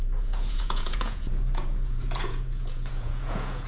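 Small metallic clicks, clinks and scrapes of a hand tool working at the tubing and fittings of a refrigeration condensing unit, scattered irregularly, over a steady low hum.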